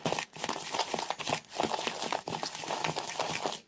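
A metal spoon stirring a dry mix of ground spices and flour in a large bowl: an uneven run of gritty scrapes and light taps.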